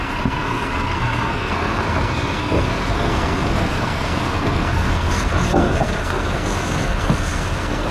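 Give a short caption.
Belt-driven wood lathe running steadily while a hand chisel cuts into the spinning wood. A few short knocks.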